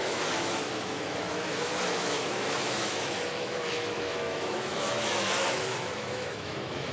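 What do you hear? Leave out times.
Dirt-track modified race cars running laps, their engines rising and falling in pitch through the turns, with a few louder swells as cars pass close by.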